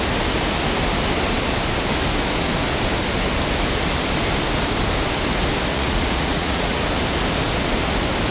Croton Dam Rd, Croton-On-Hudson, NY, USA - Croton Dam
The intense roar of the waterfall colors the surroundings.
3 April 2010, ~13:00